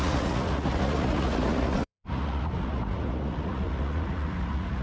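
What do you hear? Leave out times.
A freight train's cars roll past at close range, a steady noise of wheels on rail.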